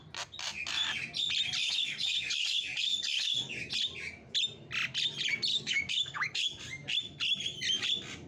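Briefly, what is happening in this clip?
Javan myna singing a fast, varied run of squawks, clicks and whistles.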